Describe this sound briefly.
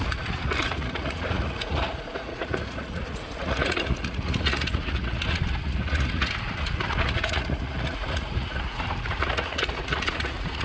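Wind buffeting the microphone of a GoPro on a moving mountain bike, with tyre noise and irregular rattling knocks from the bike over rough ground.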